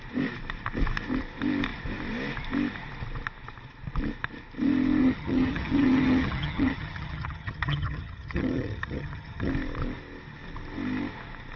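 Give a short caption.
Enduro motorcycle engine revving up and down as the bike is ridden hard over a rough forest trail, its pitch rising and falling with the throttle.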